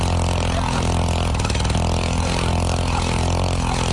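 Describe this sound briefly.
Gas-powered ice auger engine running steadily, its bit drilling down into lake ice while the power head turns the man sitting on its handles round and round.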